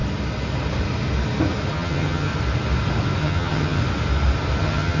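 Diesel engine of a Hitachi Zaxis 210F amphibious pontoon excavator running steadily under work as the long arm lowers the bucket into the canal, with a steady high tone joining about two seconds in.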